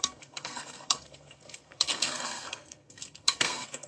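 A metal ladle stirs thick keerai kadaiyal, a mash of spinach and dal, in a pressure cooker pot. It clinks and knocks against the pot's sides, with two longer wet stirring swishes about two and three and a half seconds in.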